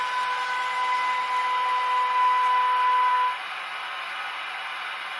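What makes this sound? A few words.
model locomotive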